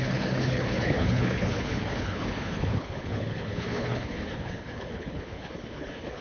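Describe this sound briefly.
Street traffic: car engines running and a car driving past close by.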